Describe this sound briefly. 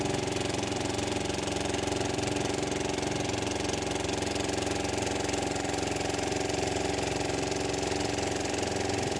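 Motorboat engine running steadily, heard from on board while the boat moves along the river: a constant, even drone with no change in speed.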